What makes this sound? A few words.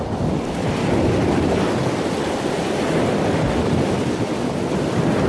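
ocean waves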